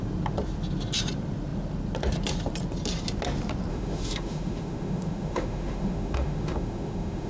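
A scatter of light, irregular clicks and taps, about a dozen, bunched together near the middle, from a Maine Coon kitten moving about right at the camera over a wooden floor.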